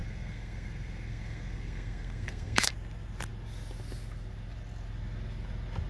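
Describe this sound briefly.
Steady low rumble of a Mercedes E-Class (W212) car running, heard from inside.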